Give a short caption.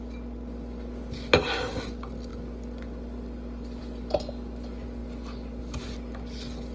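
Kitchen knife chopping produce on a wooden cutting board. A few scattered knocks come through most of the stretch.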